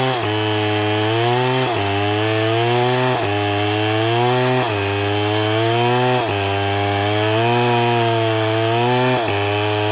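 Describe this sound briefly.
Stihl chainsaw ripping a log lengthwise at full throttle.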